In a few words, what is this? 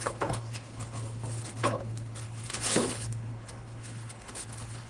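oil filter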